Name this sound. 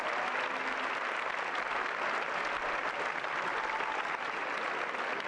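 audience applause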